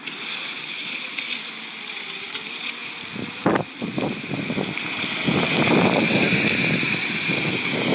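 Electric go-kart with an Etek motor and chain drive running on asphalt. Its whir and tyre noise grow louder in the second half as it comes near. A single sharp knock sounds about three and a half seconds in.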